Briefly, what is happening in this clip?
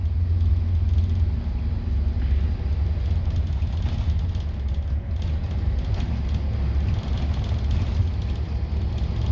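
Scania N230UD Enviro400 double-decker bus under way, heard from the upper deck: a steady low rumble of its five-cylinder diesel engine and the road. A few light knocks and rattles sound now and then.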